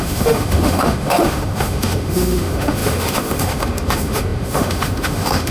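Vacuum cleaner accessories and packaging handled while being unpacked from the box: a few sharp knocks and clicks of hard parts, the loudest about half a second in and another near the end.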